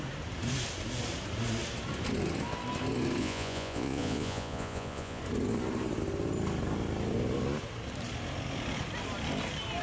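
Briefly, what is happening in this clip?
Dirt bike engines revving up and down unevenly as riders pick their way up a rocky climb, with spectators talking and calling out throughout.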